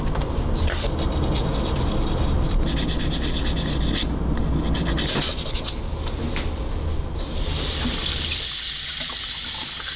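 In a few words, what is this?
hand file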